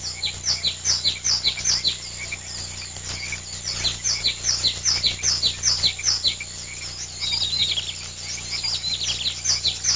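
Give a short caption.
Small songbirds chirping in quick runs of short, high, falling notes, the runs broken by brief pauses. A faint steady low hum and a thin high whine run underneath.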